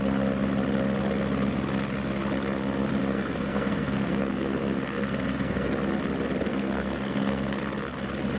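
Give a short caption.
Aerospatiale AS350B-1 Ecureuil (AStar) helicopter running on the ground with its main rotor turning: a steady engine and rotor sound with several fixed tones over a broad rushing noise.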